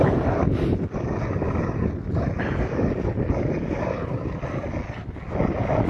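Two Rottweilers growling as they tug against each other on a rope, with louder patches of growling near the start, about two and a half seconds in and near the end.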